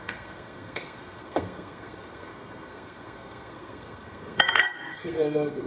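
A metal fork scraping shredded chicken off a ceramic plate into an enamel pot, then stirring and knocking against the pot. There are a few light clicks at first, then a burst of loud, ringing clinks of metal on the pot about four and a half seconds in.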